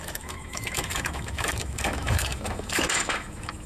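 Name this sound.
keys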